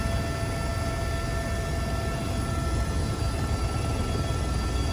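Helicopter's turbine engine and rotor running steadily, heard from inside the cabin: a heavy, even rumble with a steady high whine over it.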